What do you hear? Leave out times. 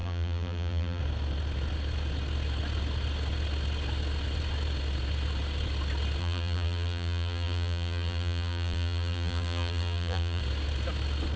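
Off-road vehicle engine idling, a low, even drone that holds steady throughout.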